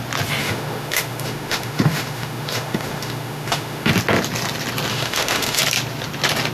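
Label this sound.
handling jewelry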